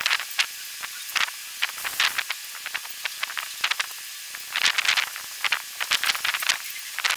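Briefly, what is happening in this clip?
Thin metal reflector strips scraping and sliding against the trough's frame as they are fitted by hand: many short, irregular hissing scrapes.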